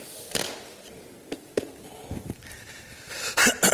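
Knocks and thuds of books and other items being handled and set down on a lectern close to its microphone: a few separate knocks, then the heaviest thumps near the end.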